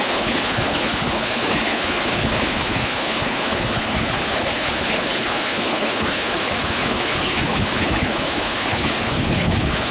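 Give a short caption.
Steady hiss of background noise.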